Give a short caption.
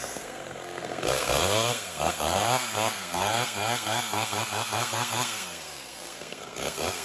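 Ported Homelite Super XL Auto two-stroke chainsaw cutting a log at full throttle.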